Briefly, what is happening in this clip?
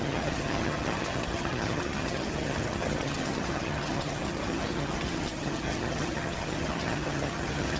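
Steady heavy rain falling on the station platform and canopy, with a freight train of tank cars rolling away along the track.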